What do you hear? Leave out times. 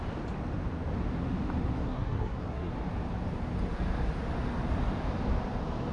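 Wind rumbling on a helmet-mounted GoPro Hero9's microphone while cycling, over steady city traffic noise.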